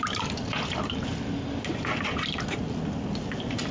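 Water dripping and splashing onto a potter's wheel head around the base of a freshly thrown bowl, in scattered small drips over a low steady hum.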